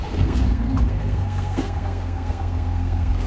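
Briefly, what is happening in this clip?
Jeep Gladiator's engine idling steadily: a low, even hum with a faint steady whine above it.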